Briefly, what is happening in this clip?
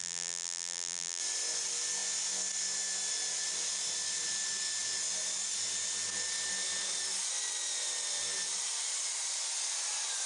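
Pistol drill spinning a blue abrasive wheel against a steel handrail bar: a steady motor whine with a scratchy grinding hiss as the wheel cleans the metal bright.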